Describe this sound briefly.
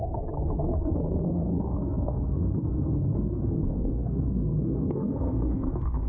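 Muffled underwater rumbling and gurgling from lake water around a submerged camera.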